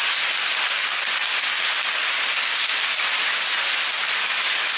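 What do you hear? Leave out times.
Steady rain: an even hiss with many small, scattered louder drop ticks throughout.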